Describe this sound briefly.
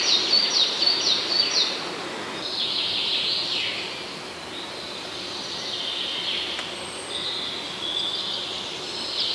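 Forest birdsong: small songbirds chirping and trilling in high, rapid phrases.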